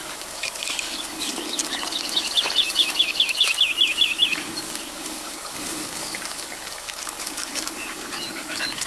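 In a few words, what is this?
songbird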